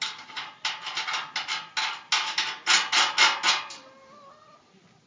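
Wrench tightening the nut on the hub of a steel paddy wheel: a quick run of sharp metallic clicks, about three or four a second, loudest toward the end and stopping about three and a half seconds in.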